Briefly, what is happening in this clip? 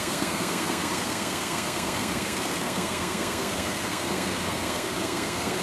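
Water pouring over a concrete dam spillway, running high after torrential rain.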